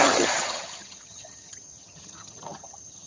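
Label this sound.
cast net splash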